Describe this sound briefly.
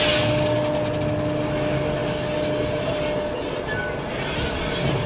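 4-CEP slam-door train trundling slowly along the track, heard from an open window. A steady hum runs under the running noise, with irregular hissing rushes coming and going.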